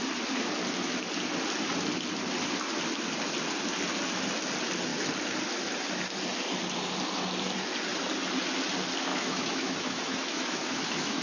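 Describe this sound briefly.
Vertical fountain jets spraying water up and splashing it back down into a shallow pool: a steady hiss and splash of falling water.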